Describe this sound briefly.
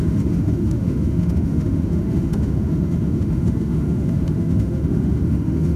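Boeing 767-400ER's General Electric CF6 turbofans at takeoff thrust, heard from inside the cabin as a steady, loud low roar through liftoff and the initial climb. Faint steady whine tones sit above the roar.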